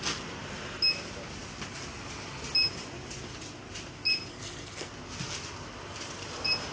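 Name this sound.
barcode scanner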